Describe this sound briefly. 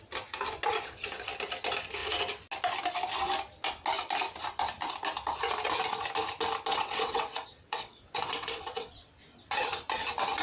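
A metal wire whisk scrapes and knocks inside open tin cans of condensed milk to empty them into a stainless steel bowl. Rapid metallic clinks and scrapes carry a ringing tone from the cans.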